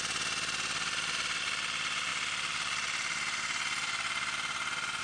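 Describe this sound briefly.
Small portable generator set's engine running steadily on biogas, heard close up.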